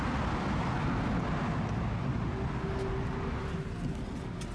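Steady, loud traffic noise from the nearby freeway. A steady hum joins about halfway through, and a few light clicks come near the end.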